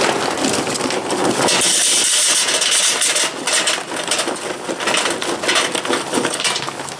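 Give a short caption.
Charcoal briquettes poured from a paper bag into a metal chimney starter, clattering against one another and the steel can.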